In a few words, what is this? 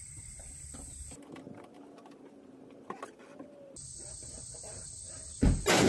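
rifle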